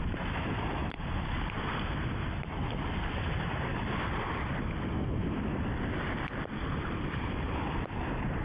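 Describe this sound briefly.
Wind buffeting the microphone over the steady wash of surf on the beach, with a few faint clicks.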